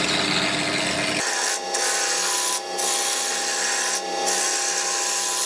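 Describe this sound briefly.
Roughing gouge cutting a spinning walnut blank on a mini wood lathe: a steady scraping hiss of the cut over the hum of the lathe motor, broken by a few brief pauses where the tool lifts off the wood.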